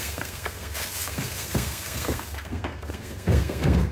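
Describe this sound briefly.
Scattered knocks and thumps of things being handled at an open fridge and a woven plastic basket.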